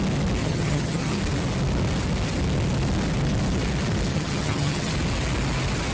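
Heavy thunderstorm rain pouring down, a loud steady roar with a strong low rumble.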